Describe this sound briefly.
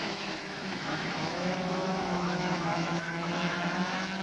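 A pack of super stock dirt-track race cars running hard around the oval, several engine notes overlapping and rising and falling as the cars go through the turns and down the straight.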